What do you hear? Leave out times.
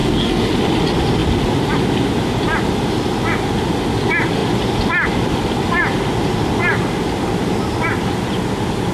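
Egyptian goose calling.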